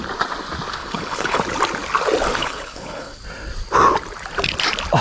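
River water flowing and splashing, with a couple of short louder sounds about four seconds in.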